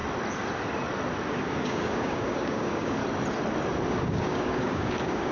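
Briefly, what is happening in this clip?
Steady outdoor background noise with a faint, steady high-pitched tone throughout.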